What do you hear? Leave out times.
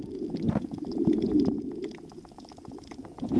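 Muffled underwater water noise picked up by a submerged camera: a steady rumbling and bubbling, with scattered sharp clicks throughout.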